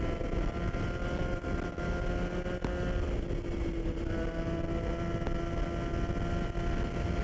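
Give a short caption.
Benelli 302R's parallel-twin engine heard from the rider's seat, with wind noise.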